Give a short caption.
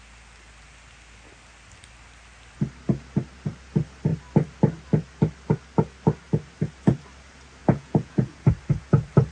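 Rain hissing steadily.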